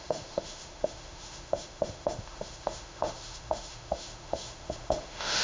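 Dry-erase marker writing on a whiteboard: a faint, uneven string of short strokes, about three a second, as letters are written out.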